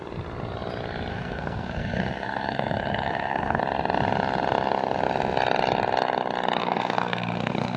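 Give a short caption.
Extreme Flight Extra radio-controlled aerobatic plane flying overhead.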